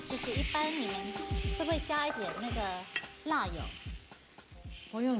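Twice-cooked pork (boiled pork belly with spring onions) sizzling and being stirred in a hot wok, the hiss loudest about half a second in.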